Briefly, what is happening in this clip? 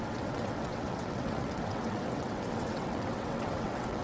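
Steady rain.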